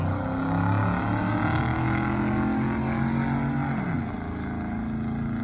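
Two full-size SUVs' engines at full throttle in a drag race launch, climbing in pitch through the gears, then falling away about four seconds in as they lift off down the track.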